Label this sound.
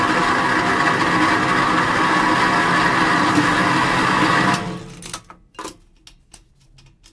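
drill press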